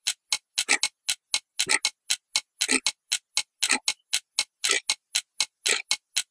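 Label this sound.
clock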